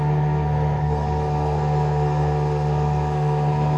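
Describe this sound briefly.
Hangkai 3.6 hp two-stroke outboard motor running at a steady speed, pushing a small aluminium jon boat; the engine is freshly broken in.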